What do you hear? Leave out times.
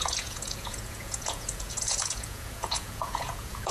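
Water splashing and dripping in small, irregular plops and clicks, over a low steady rumble.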